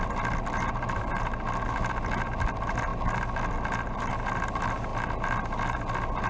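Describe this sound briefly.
2012 Rheem Classic heat pump outdoor unit running, its condenser fan and compressor giving a loud, steady hum.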